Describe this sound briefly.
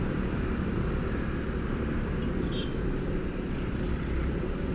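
Steady low rumble of a vehicle moving along a road, with the microphone buffeted throughout.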